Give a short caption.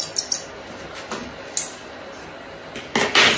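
Grooming scissors snipping a puppy's coat in scattered small clicks.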